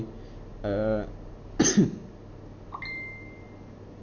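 A person coughing twice in quick succession about halfway through, between short snatches of speech. Near the end a small click is followed by a brief thin steady high tone.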